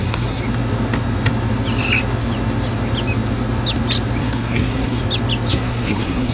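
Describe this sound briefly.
A brood of young chickens peeping in many short, high chirps, in scattered clusters, with a few sharp clicks among them. A steady low hum runs underneath.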